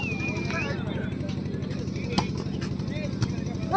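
A short warbling whistle blast near the start, then the sharp smack of a volleyball being struck about two and a half seconds in, over a low murmur of onlookers.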